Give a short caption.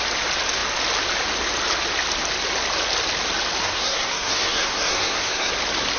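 Shallow stream rushing over rocks, a steady rush of water.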